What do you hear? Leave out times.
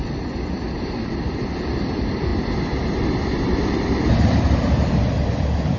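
Mercedes Sprinter van driving through floodwater across a road, its engine running under the sound of the bow wave surging and splashing round the wheels.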